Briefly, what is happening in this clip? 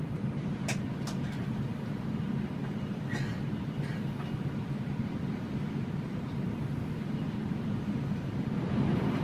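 Steady running noise of an N700 Series Shinkansen heard inside the passenger car.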